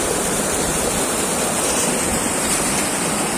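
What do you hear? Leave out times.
Fast, muddy stream rushing through rapids: a steady, unbroken wash of turbulent water.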